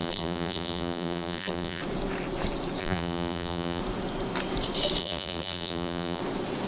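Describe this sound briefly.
Steady hum of a giant honeybee (Apis dorsata) colony swarming around an exposed wild comb.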